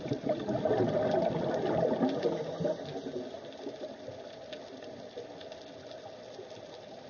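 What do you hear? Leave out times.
Scuba diver breathing out through a regulator.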